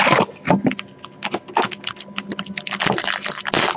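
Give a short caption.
Crinkling and tearing of a trading-card pack's wrapper, mixed with clicks and rustles of cards and packaging being handled, in irregular bursts with two longer runs of crinkling.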